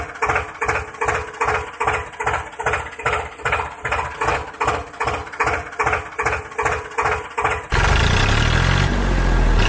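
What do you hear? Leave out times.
Tractor engine sound running steadily.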